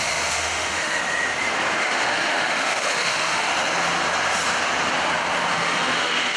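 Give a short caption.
Busy city-street traffic: cars and trucks running and passing, with a steady engine hum.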